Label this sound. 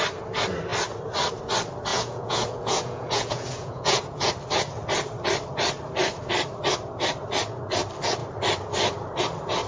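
hedgehog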